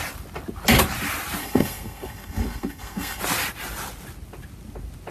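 Two sharp clicks, about half a second in and again near the end, from a click-type torque wrench clamped in a vise as its release mechanism breaks over under load, with clothing rustling close by between them.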